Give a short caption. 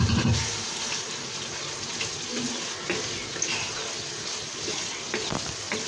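Chicken curry sizzling in oil in a nonstick pan, its water cooked off.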